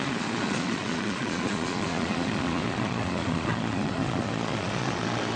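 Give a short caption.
Freight cars rolling past: a steady, loud noise of steel wheels running on the rails.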